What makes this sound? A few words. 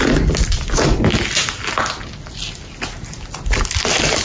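slime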